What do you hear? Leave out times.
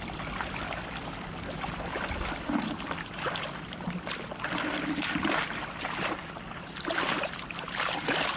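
Water splashing and trickling, with many small irregular splashes and knocks.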